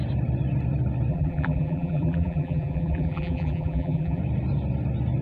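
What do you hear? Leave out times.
A steady low engine hum that holds level throughout, with a few faint light clicks and knocks.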